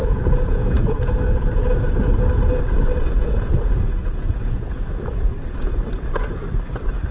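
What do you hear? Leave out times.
Mountain bike rolling fast down a rocky dirt trail, heard from the bike: a steady rumble of wind on the camera's microphone and tyres on dirt, broken by scattered clicks and rattles as the bike goes over stones.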